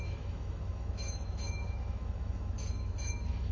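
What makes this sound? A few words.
train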